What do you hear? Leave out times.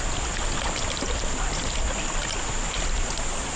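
Shallow river water splashing and sloshing as a plastic toy helicopter is swished and scrubbed by hand, with many small sharp splashes over a steady flowing-water hiss.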